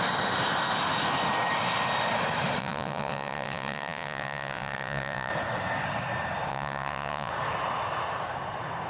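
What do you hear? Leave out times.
Boeing 767-300 airliner's twin General Electric CF6-80C2 turbofans spooling up to takeoff thrust for the takeoff roll.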